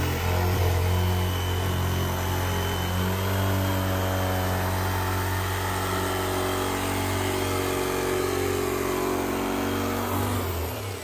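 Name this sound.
jigsaw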